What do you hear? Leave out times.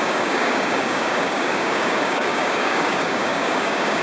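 Kozjak waterfall plunging into its pool: a steady, loud rushing of falling water that does not let up.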